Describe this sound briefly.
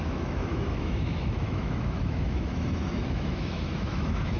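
Jet airliners on final approach and landing, their engines making a steady low rumble with a faint whine above it.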